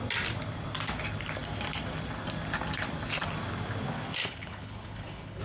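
Cooked mussel shells clicking and clattering against each other and the metal pan as they are scooped out, with two sharper knocks, one about a third of a second in and one past four seconds. A low steady hum runs underneath.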